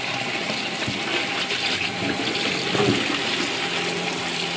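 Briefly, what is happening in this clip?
Kitchen tap water running steadily into a stainless steel bowl of dried bamboo leaves, splashing over the leaves as a hand rinses them.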